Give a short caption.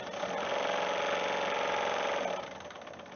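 Miniature oscillating two-cylinder steam engine (horizontally opposed, single-acting, 5 cc) running fast on steam from a propane-fired boiler: a steady, dense rattle of fast exhaust beats with steam hissing.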